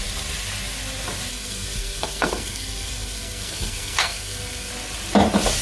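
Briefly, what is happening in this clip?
A spatula stirring mashed potato into a vegetable filling in a metal pot over a faint, steady sizzle.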